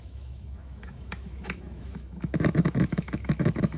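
Woofer of an old speaker cabinet crackling and popping as a 1.5 V DC lead is rubbed on its terminals: a couple of single clicks, then a rapid run of crackling clicks from about two and a half seconds in. The crackle is the sign that the driver still works.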